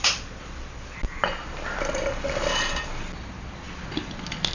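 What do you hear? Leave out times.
Kitchen utensils clanking on a stainless-steel mixer-grinder jar.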